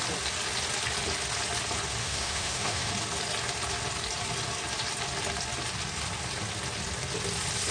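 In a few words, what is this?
frying onions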